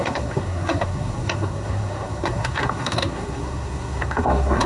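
Scattered clicks and metallic clinks from a socket ratchet working an intake manifold bolt, loosening it a quarter turn, in short irregular spurts.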